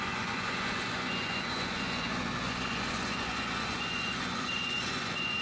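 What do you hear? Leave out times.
Claas Jaguar 970 forage harvester with its MAN V8 engine working under load while chopping maize.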